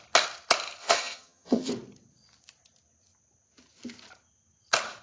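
Oak block striking the steel end plate of a Victor II phonograph spring barrel: a run of sharp knocks, about three a second, then a pause and two more near the end. The blows are driving off the pressed-in end plate, which has started to move.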